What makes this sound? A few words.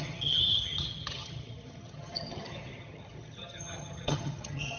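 volleyball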